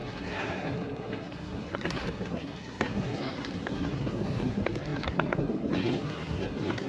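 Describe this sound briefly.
Wind buffeting the microphone over sea water washing and splashing against shoreline rocks.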